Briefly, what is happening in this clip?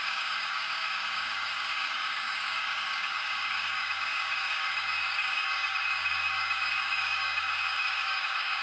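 Sound-decoder diesel engine sound of a British Rail Class 67, its GM-EMD 710 V12 two-stroke, running steadily through the small speaker of an OO gauge model locomotive on the move. The sound is thin, with little low end.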